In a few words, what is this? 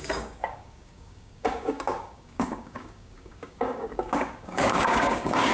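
food processor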